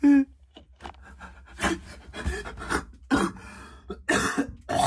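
A man coughing repeatedly: a series of harsh coughs, the loudest and longest two near the end.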